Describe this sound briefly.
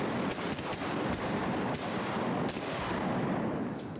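A volley of shotgun fire from several duck hunters shooting at once.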